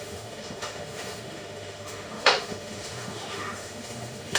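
Metal spoon clinking and scraping against an iron tawa as it works over a paratha cooking on it: a few light clicks, with one sharper clink about halfway and another near the end.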